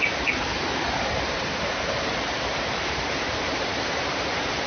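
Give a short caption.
Shallow rocky river rushing steadily over boulders and small cascades.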